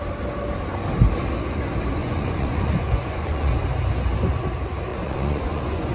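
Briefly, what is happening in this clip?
Diesel railcar approaching along the track, its engine and wheels on the rails growing louder.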